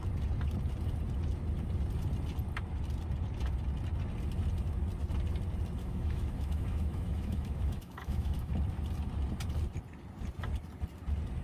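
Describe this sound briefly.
A vehicle driving along a lane.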